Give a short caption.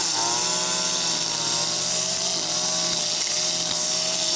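Makita EM3400U two-stroke brushcutter running at full throttle while its trimmer head cuts grass.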